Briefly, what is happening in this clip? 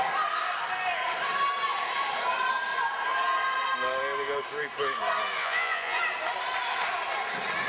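Live basketball game sound on a hardwood gym court: a ball bouncing, sneakers squeaking in many short, sharp bursts, and voices of players and spectators.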